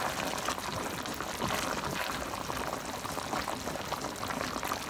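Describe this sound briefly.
Creamy coconut-milk chicken curry simmering in a nonstick pan, the thickening sauce bubbling with scattered small pops.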